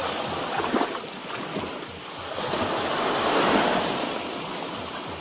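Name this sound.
ocean waves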